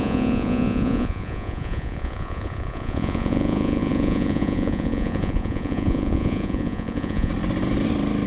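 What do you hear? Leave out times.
Vintage dirt bike's engine revving up and down as it is ridden over a dirt motocross course.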